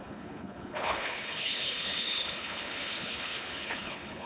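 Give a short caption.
Makita miter saw crosscutting a wooden board.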